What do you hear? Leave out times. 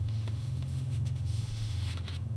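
Paper photographs being handled and shuffled: light rustling and sliding of the prints with occasional soft ticks.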